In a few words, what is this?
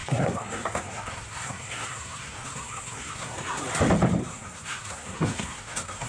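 durian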